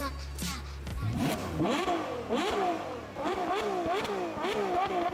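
Ferrari 812 Superfast's naturally aspirated V12 being revved up and down in quick repeated blips, the pitch climbing and dropping about twice a second.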